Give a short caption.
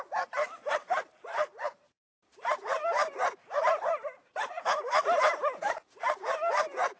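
Dogs barking in rapid runs of short, sharp barks, broken by brief pauses.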